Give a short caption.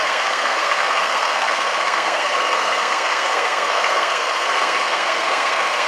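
Honda PCX125 scooter's single-cylinder four-stroke engine idling steadily.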